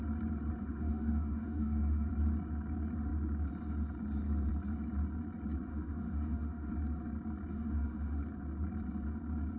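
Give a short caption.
Steady low rumble of wind on the microphone and road noise from a bicycle riding along a paved road.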